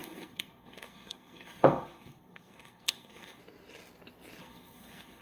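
Someone chewing crisp, milk-wetted bran flakes, with a few sharp clicks and crunches; the loudest comes about one and a half seconds in.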